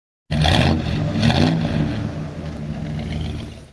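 Car engine that cuts in suddenly, is revved twice about a second apart, then runs steadily and fades out near the end.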